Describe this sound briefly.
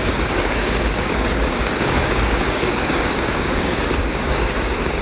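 Heavy rain falling on concrete, with runoff water rushing across the pavement and pouring from a drain outlet.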